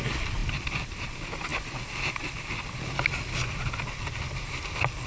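Steady low rumble of a fishing boat at sea while a net is hauled by hand over its side, with two sharp knocks about three and five seconds in.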